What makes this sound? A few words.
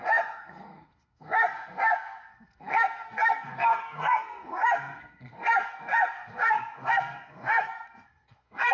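dog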